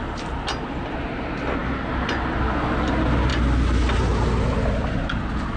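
Light clicks and clinks of metal fittings as a motorbike carrier's mounts are refitted on the back of a camper van, about five over several seconds. Under them runs a low rumble that swells in the middle and fades again.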